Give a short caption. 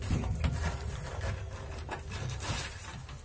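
Rottweiler puppies moving about a small metal pan, with scattered clinks and knocks of metal dishes and a few short whimpers, over a low steady rumble of handling noise.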